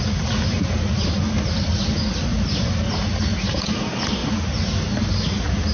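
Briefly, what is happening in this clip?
Outdoor ambience: a steady low hum under many faint, short, high chirps.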